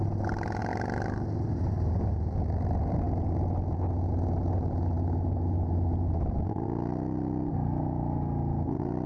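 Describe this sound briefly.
Motorcycle engine running steadily at cruising speed, heard from a helmet-mounted camera on the ride.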